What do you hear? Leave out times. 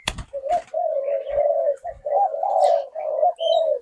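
Spotted doves cooing almost without pause, several birds overlapping in a rapid pulsing run that breaks off briefly a few times. Thin, falling high chirps run over it, and there are a few sharp knocks.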